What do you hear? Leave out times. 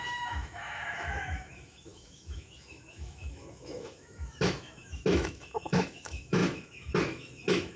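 Heritage chickens feeding on shredded coconut spread on banana leaves.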